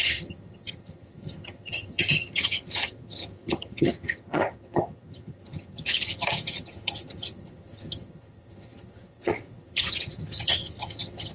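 Paper banknotes being handled and counted by hand: an irregular run of short, crisp rustles and flicks of the bills, with crinkling of a clear plastic binder pouch as the notes go into it.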